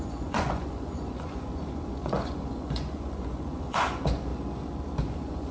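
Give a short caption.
Kitchen tongs clicking and tapping against a plastic tub while chicken is turned in flour: about five scattered light clicks.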